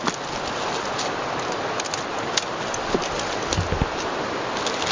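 Steady noise of a stream running, with scattered sharp clicks and rustles of brush and a dull low thump about four seconds in.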